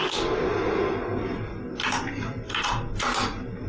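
A few scattered computer keyboard keystrokes, faint and spaced apart, over quiet room tone.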